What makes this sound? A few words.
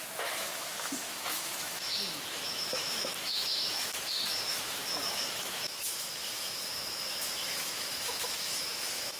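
forest ambience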